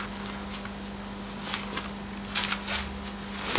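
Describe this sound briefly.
Bible pages being leafed through by hand: faint, scattered paper rustles and flicks as the pages turn, over a steady low hum.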